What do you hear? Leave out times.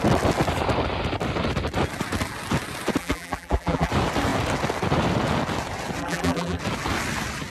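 Cars travelling at highway speed: steady road and tyre noise with gusty wind buffeting the microphone.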